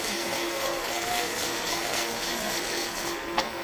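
Hand wire whisk beating pandan batter in a stainless-steel mixing bowl as flour is worked in: a quick, even run of soft scraping strokes, with one sharper clink near the end.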